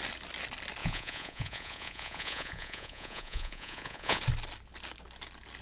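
Foil blind bag crinkling and rustling as it is handled and torn open to get a small vinyl figure out, with a few short knocks, the sharpest about four seconds in.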